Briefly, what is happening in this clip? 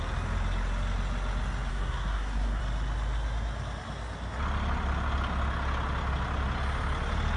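Simulated diesel truck engine sound from a radio-controlled Scania tipper truck, running steadily with a deep drone and a faint high whine.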